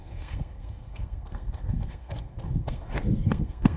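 Running footsteps on a rubber athletics track, the sharp foot strikes coming faster and louder in the second half as a runner nears, over a steady low rumble.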